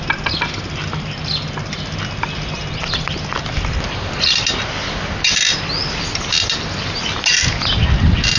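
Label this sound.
squeak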